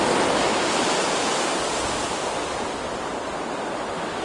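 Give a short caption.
Sea surf washing in over the shore.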